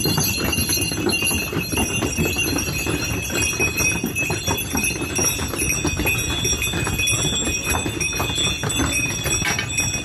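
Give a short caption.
A string of saddled donkeys walking on stone paving, many hooves clip-clopping unevenly and continuously, with bells on their tack jingling and ringing steadily.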